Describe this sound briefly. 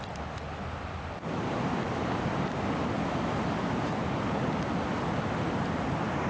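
Shallow rocky mountain stream rushing steadily.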